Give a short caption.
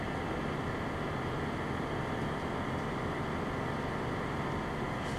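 Fire engine's engine running steadily, heard from inside the cab.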